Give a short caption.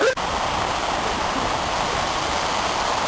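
A steady rushing noise like running water.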